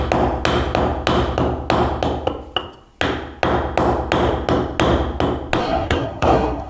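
Hammer blows on a piece of wood, driving the tight-fitting outer barrel of a Novritsch SSX23 airsoft pistol into place, about three sharp blows a second with a short pause about two and a half seconds in. The barrel sits very tight ('richtig spack'), so it has to be knocked home.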